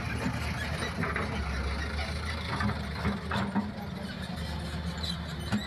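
Heavy diesel engines of a dump truck and a crawler excavator running steadily at a low hum, with scattered clatter and a couple of sharp knocks about three and a half and five and a half seconds in.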